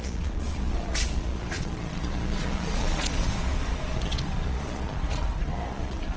Cruz das Almas, BA, República Federativa do Brasil - Rua da Assembleia
Gravação do ambiente doméstico com outros sons das casas vizinhas e pessoas na rua.
Cruz das Almas - Bahia, Brazil